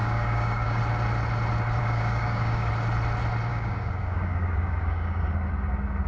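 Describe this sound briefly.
Motorcycle engine running at a steady cruising speed with wind and road noise, heard from a camera mounted on the bike.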